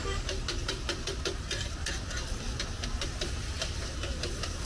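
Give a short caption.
Metal spatula clinking and scraping on a large flat tawa griddle in quick, uneven taps while liver fries in sizzling oil, over a steady low rumble.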